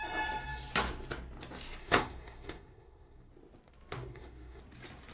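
Cardboard shipping packaging torn and pulled open by hand. There is a short squeaky rip at the start, then sharp rips about one, two and four seconds in, and rustling between them.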